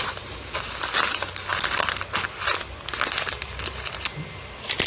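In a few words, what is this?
plastic packaging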